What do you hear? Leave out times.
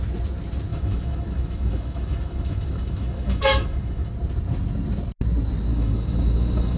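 Steady low rumble of a bus engine heard from inside the passenger cabin.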